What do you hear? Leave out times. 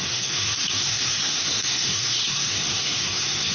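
Breaded onion rings frying in hot oil in a pan: a steady sizzle with many small crackling pops.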